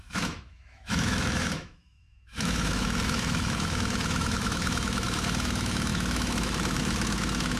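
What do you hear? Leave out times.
Impact wrench hammering on a nut to pull a new wheel stud into the hub.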